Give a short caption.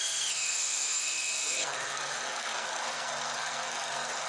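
Cordless drill boring into wood and driving screws.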